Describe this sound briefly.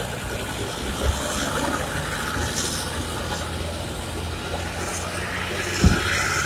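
Steady rushing noise with a low engine hum from idling diesel coaches in a bus yard.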